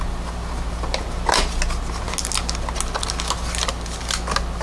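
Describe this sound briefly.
A cardboard Panini Mosaic Choice trading-card box being handled and opened by hand.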